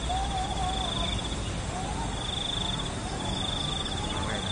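An insect trilling in one high, rapidly pulsing note, breaking off for about a second a couple of times, over a faint low outdoor background.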